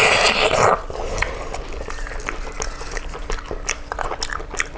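Loud wet sucking bite into a glistening braised meat joint in about the first second, followed by soft wet chewing and lip smacks.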